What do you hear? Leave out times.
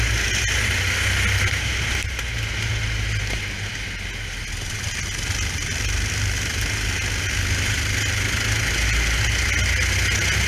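Racing kart engine running hard, recorded onboard, its level dipping a couple of times and picking up again as the kart goes through corners and down the straights.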